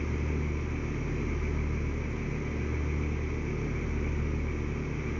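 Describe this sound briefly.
Carrier Comfort heat pump outdoor unit running.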